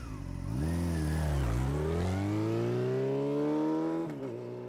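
High-revving racing engine accelerating hard through the gears. Its pitch climbs, drops at a gear change about one and a half seconds in, climbs steadily for about two and a half seconds, then drops again at another shift near the end.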